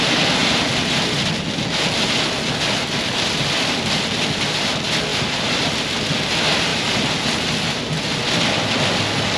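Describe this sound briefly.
Heavy rain falling hard on a 1996 Ford Bronco's roof and windshield, heard from inside the cab while driving.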